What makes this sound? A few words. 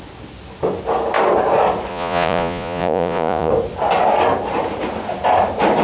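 copper sheet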